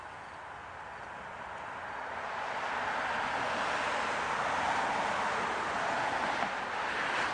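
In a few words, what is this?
vehicle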